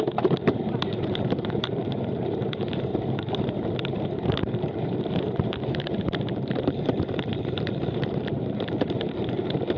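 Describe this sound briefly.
Bicycle being ridden in a cyclocross race: steady rolling and rattling noise of tyres and bike over the course.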